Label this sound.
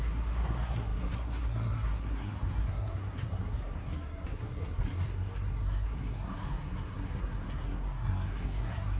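bus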